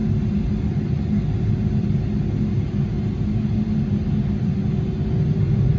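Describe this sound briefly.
Boeing 777-300ER's GE90-115B turbofan engines heard from inside the cabin.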